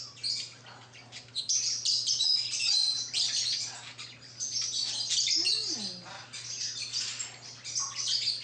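Birds chirping and twittering in quick, high bursts throughout, over a faint steady low hum.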